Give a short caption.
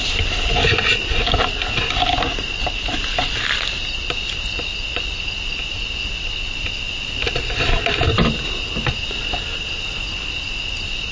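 Crickets chirping in a steady night chorus, heard as a high continuous trill.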